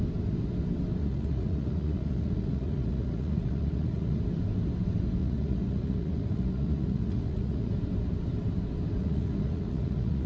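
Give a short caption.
Cabin noise of a Boeing 737-700 with its CFM56-7 engines running: a steady loud rumble with a low hum.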